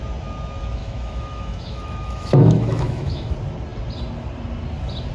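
Outdoor ambience: a steady hiss with faint high chirps repeating about once a second. A single loud thump with a short low ring comes a little over two seconds in, and a faint steady tone stops at that moment.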